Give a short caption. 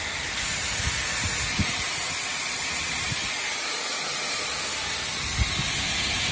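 Dyson Airwrap hair styler running, its airflow a steady high hiss, with a few light knocks from handling. It is running on sagging mains voltage of about 188 V, at which it has been cutting out.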